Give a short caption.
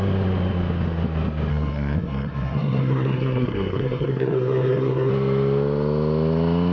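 Yamaha Tracer 900's three-cylinder engine, breathing through an Akrapovic full titanium exhaust, revving up through a long pull.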